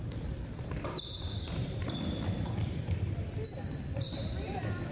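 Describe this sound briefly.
A basketball being dribbled on a hardwood gym floor, with sneakers squeaking in many short high chirps as players run and cut, over a steady hubbub of voices in the gym.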